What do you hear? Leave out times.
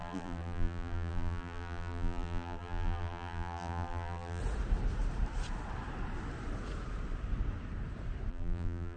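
City street traffic noise: a steady low rumble of passing cars.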